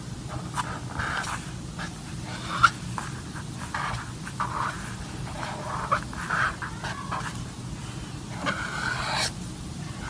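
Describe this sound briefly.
Marker tip scratching on notebook paper in short, separate strokes with pauses between them, as letters are drawn in calligraphy.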